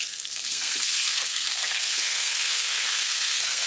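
Peeled boiled eggs sizzling in hot mustard oil in a kadai, the sizzle building about half a second in as they go into the oil and then holding steady.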